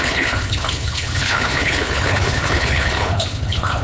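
Water pouring steadily from a tap into a full plastic tub, splashing on the surface, with a few small splashes mixed in.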